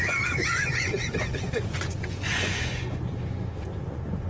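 Steady low rumble of a moving train carriage, with a man's short wavering laugh in the first second and a half.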